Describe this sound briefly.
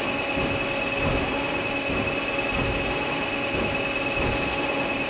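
Mazak CNC lathe running its OD threading cycle, the spindle turning at about 1,500 rpm with coolant flowing as the threading tool takes its passes along the part. A steady machine drone with several held tones over a constant hiss and an uneven low rumble.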